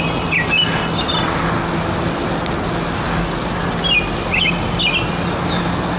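A songbird chirping: a burst of quick short notes near the start and another about four seconds in, over a steady low hum of street noise.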